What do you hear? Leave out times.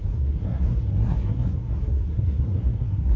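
Steady low rumble of a moving passenger train heard from inside the coach: wheels running on the rails and the coach's running noise.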